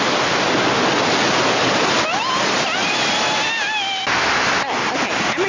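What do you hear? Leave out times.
Ocean surf breaking and washing up the sand in a steady, loud rush, with voices of other people in the background.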